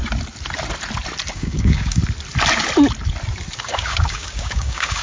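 Muddy shallow water splashing and sloshing as a hand tool digs and hands grope through the mud, in irregular strokes with a louder splash about three seconds in.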